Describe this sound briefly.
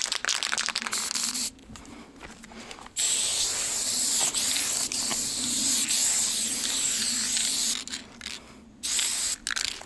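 Aerosol spray-paint can hissing in long bursts separated by brief pauses, as black paint fills in the letters of a graffiti throw-up.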